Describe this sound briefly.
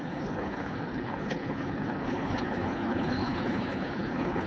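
Road and engine noise heard inside a moving car's cabin: a steady rumble that grows gradually louder.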